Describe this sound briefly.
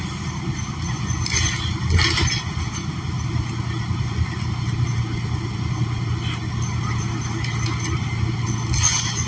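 Interior of a New Flyer XN40 city bus under way: its Cummins Westport L9N natural-gas engine and Allison automatic transmission give a steady low drone under road noise.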